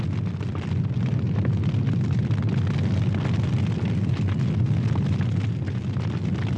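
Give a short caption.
Wood-fired chamber kiln burning hard at an open stoke hole: a steady, loud, low roar of flames drawing through the kiln, with dense crackling of the red pine firewood.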